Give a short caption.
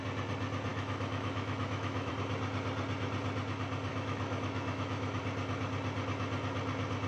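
Old backhoe's engine running steadily with a deep, even hum.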